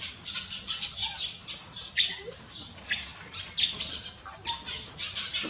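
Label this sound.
bird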